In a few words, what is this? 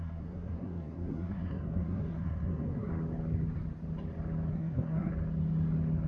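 track machine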